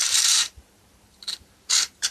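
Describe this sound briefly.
Scratchy rubbing and scraping on carpet as a cat wrestles an egg-shaped Shru robotic cat toy.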